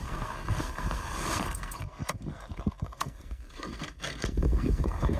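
Scraping and rustling of alpine-touring ski gear being handled, with a few sharp clicks near the middle as skis and bindings are knocked and slid about in the snowy truck bed.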